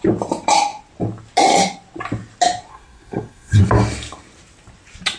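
A person drinking fizzy home-made cola from a glass: a series of short gulps, swallows and breaths. One louder, deeper throat sound comes about four seconds in.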